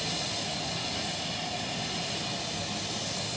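Jet aircraft engine running on the apron: a steady rush of noise with thin, high, steady whining tones over it.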